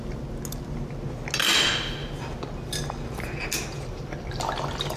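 Cutlery clattering sharply against a china plate about one and a half seconds in, followed by a few light clicks. Near the end, red wine is poured briefly into a wine glass.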